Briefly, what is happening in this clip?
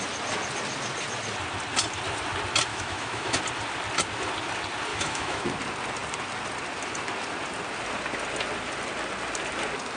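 Steady rain falling on leaves and ground, with a few sharp taps of heavier drops scattered through it.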